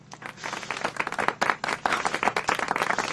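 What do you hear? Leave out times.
Food sizzling and crackling in a frying pan on a stovetop.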